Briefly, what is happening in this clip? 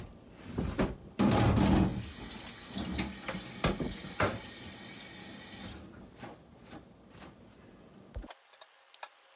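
Cling film crinkling and rustling as hands twist it tight around rolled chicken breasts.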